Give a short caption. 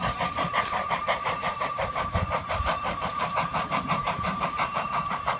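Narrow-gauge steam locomotive working a passenger train.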